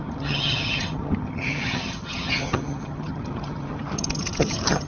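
Spinning reel working while a hooked fish is played on a bent rod: the reel's mechanism whirs and clicks in several short spells, over a steady low hum.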